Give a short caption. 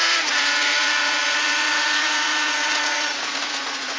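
Sport motorcycle engine at racing speed. The revs fall off.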